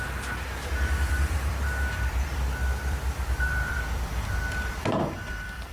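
Reversing alarm beeping at an even pace, about one high-pitched beep a second, over a low rumble. About five seconds in comes a sharp knock, the loudest sound here, followed a second later by two lighter clicks.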